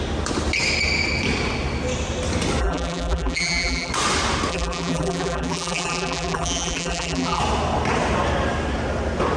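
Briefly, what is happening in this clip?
Badminton rally in a large hall.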